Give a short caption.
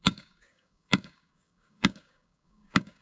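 Pickaxe blows into stony, rocky ground.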